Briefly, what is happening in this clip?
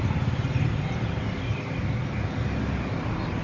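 Tuk tuk taxi's engine running and road noise, heard from its open-air rear passenger cab amid city traffic. It is loud.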